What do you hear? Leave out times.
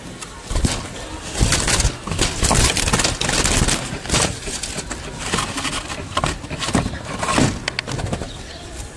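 Domestic pigeons cooing in a wooden loft.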